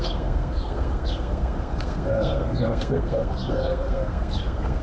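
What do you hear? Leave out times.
Garden birdsong.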